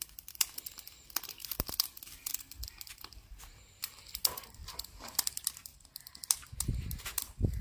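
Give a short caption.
Chopped onions frying in hot oil in a clay pot over a wood fire, stirred with a wooden spoon: irregular crackles and pops.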